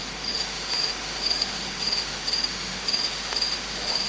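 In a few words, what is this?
insect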